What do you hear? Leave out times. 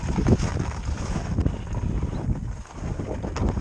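Skis scraping and hissing over groomed, corduroy-textured snow during a downhill run, with wind rumbling on the body-mounted camera's microphone.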